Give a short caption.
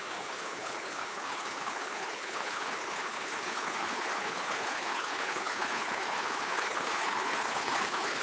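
A large audience applauding, the clapping building gradually louder.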